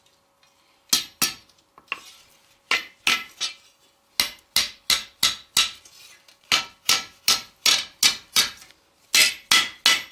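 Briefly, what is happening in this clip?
A light hand hammer strikes red-hot flat steel bar stock on an anvil, curling the bar's tapered end into a tight scroll.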